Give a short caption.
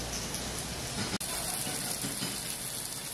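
Pork sizzling on a tabletop grill.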